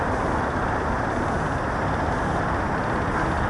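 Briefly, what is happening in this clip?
Wind blowing across the microphone of a drone's onboard camera lying in grass: a steady, low rumbling noise.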